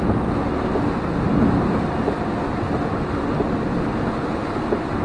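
Steady road noise inside a car driving in heavy rain: tyres on the wet road and rain on the car.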